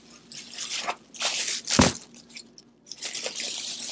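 Tissue paper rustling and crinkling in short patches as a wrapped item is shaken and unwrapped, with one sharp knock about two seconds in, the loudest sound.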